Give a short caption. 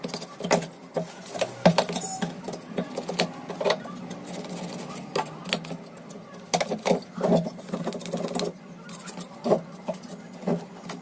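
Brush scrubbing an inverter circuit board wet with cleaning solvent, in quick irregular scratchy strokes, to clear grime from the charging section.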